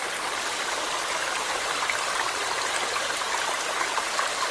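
Shallow running water, a steady stream-like rush with no distinct splashes.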